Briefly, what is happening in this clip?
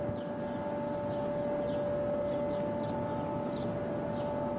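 Steady, unwavering two-note siren tone of an outdoor warning siren, sounding at a distance and not yet from the Quadren in view.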